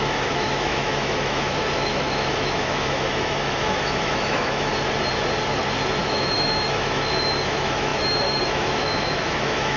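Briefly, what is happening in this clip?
Heavy diesel engines of rotator tow trucks running steadily under load, a continuous mechanical roar with a faint high whine on top.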